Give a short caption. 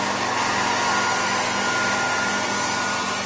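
Handheld hair dryer running steadily, its airflow rushing with a thin steady whine, blowing through a kitchen colander used as a curl diffuser.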